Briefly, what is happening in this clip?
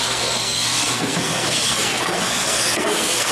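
Two radio-controlled monster trucks racing side by side on a concrete floor: a steady whirr of motors, drivetrains and tyres, with a whine that rises and falls in pitch as they speed up and slow down.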